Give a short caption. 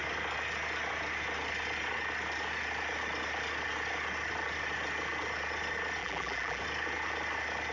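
Borewell drilling rig running steadily while drilling: a loud, constant machine noise with a steady high tone in it and a low hum beneath.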